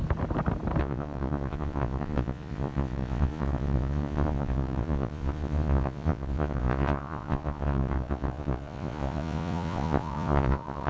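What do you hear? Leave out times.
A 30 hp outboard motor pushing a small aluminium boat at speed: a steady engine drone with wind buffeting the microphone.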